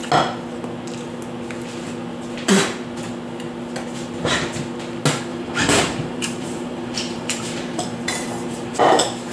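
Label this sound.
countertop knocks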